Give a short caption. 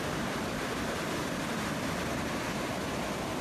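Ocean surf washing up onto a sandy beach: a steady, even rush of noise.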